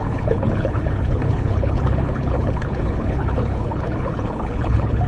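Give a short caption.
Shallow, clear river water flowing, heard muffled through a GoPro microphone held underwater: a steady wash with a low rumble and fine crackling.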